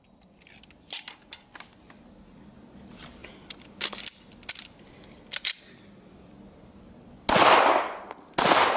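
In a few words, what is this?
gunshot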